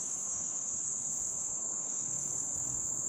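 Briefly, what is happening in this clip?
Insects singing in a steady, unbroken, high-pitched chorus.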